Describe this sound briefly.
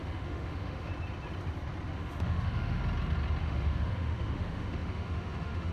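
Mercedes-Benz Citaro city bus heard from inside the cabin.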